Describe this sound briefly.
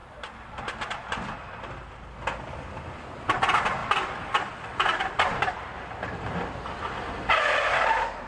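Wheel loader working snow with its plow.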